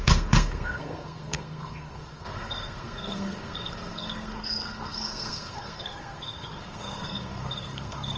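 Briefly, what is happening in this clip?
Cleaver striking chicken breast on a wooden chopping board in quick bursts.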